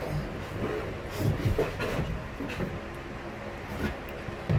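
Handling noise from work under a wooden bed frame: scattered small knocks, taps and rustles, with a few dull thuds partway through and one sharp knock near the end.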